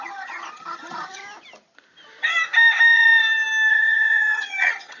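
Rooster clucking softly, then about two seconds in crowing once: a loud, long call held at one steady pitch for about two and a half seconds, dropping at the end.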